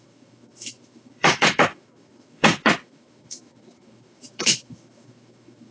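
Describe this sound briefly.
A person coughing in short bursts.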